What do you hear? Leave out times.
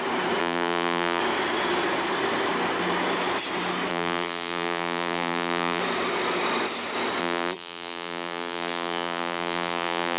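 Passenger train of VIA Rail's Siemens Venture fleet, powered by a Siemens Charger diesel-electric locomotive, moving slowly on the station approach tracks.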